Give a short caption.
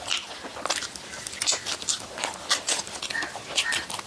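Close-up chewing and biting of soft cream-filled donuts.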